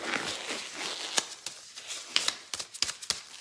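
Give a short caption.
Blue disposable gloves being pulled onto the hands: rustling and crinkling of the glove material, with a few sharp clicks and snaps.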